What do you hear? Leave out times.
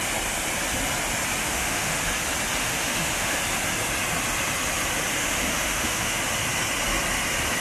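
Waterfall cascading over rocks: a steady rush of falling water.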